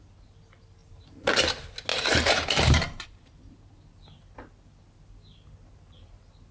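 Foil-paper lid of a Nissin Cup Noodles pot being peeled back off the rim: a crackling tear lasting about two seconds, starting about one and a half seconds in. A single small tap follows a little later.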